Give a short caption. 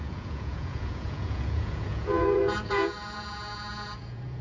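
Semi trucks in a convoy passing with diesel engines running, and truck horns blowing.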